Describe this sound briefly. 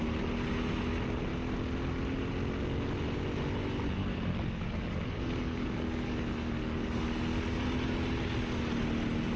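Briggs & Stratton LO206 single-cylinder four-stroke kart engine, heard onboard at racing speed. Its pitch climbs along the straights and drops sharply off the throttle into the corners, several times.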